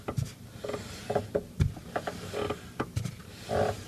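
Right front disc brake of a 1999 Honda Civic squeaking in short repeating groans, cyclic with the wheel's turn, as the wheel spins with the brake held lightly on. A few sharp knocks are mixed in.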